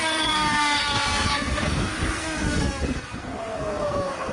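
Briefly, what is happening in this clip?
Handheld electric plunge router running at high speed, its bit cutting into wood; the whine sags and recovers in pitch as the cut loads it.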